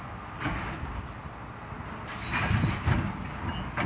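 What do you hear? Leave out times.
John Deere 245G LC excavator's diesel engine running, with rusty scrap iron clattering and clanking as the lifting magnet works the pile.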